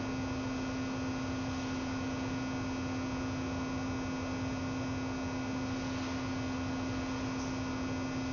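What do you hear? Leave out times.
Steady electrical mains hum from a webcam audio feed: one strong low tone with fainter higher tones over a hiss.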